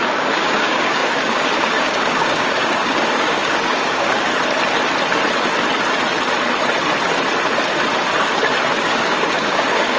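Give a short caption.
Shallow river rushing steadily over rocks in a riffle, an even, unbroken water noise.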